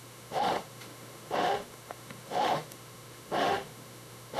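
Fleshlight Launch's motor driving its stroker carriage end to end at maximum speed: five short bursts about a second apart, one per stroke, with a pause between each.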